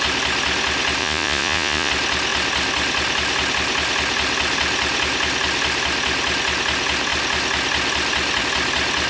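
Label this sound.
diesel engine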